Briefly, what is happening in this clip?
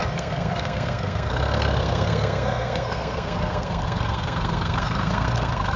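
Off-road vehicle's engine running and revving up and down repeatedly, its pitch rising and falling over and over.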